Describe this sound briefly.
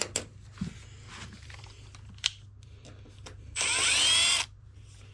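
Cordless drill driving screws to fix plumbing strap, in short runs between handling clicks and knocks.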